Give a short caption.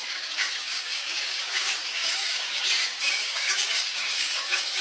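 Many birds at a cattle egret colony squawking and chattering, with countless short calls overlapping into a continuous din.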